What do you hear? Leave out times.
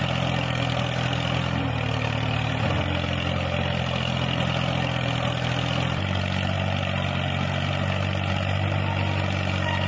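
Tractor engine running with a steady low drone.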